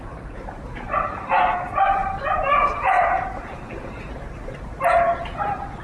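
Husky-type puppies yipping and barking in play: a quick run of short high yips about a second in, then a couple more near five seconds.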